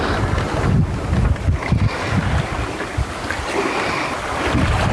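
Wind buffeting the camera microphone in uneven low gusts, over a steady rush of small waves slapping against the boat.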